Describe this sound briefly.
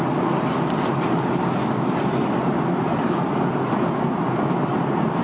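Steady cabin noise of an Airbus A340-300 airliner in cruise: an even, deep rush of airflow and engine noise that holds the same level throughout.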